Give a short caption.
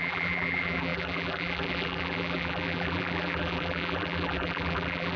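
Steady roar of engines and machinery in a ferry's enclosed vehicle deck, with a low hum underneath.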